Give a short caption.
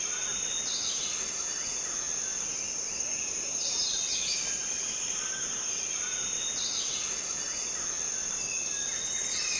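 Birds chirping and calling over a steady high-pitched drone.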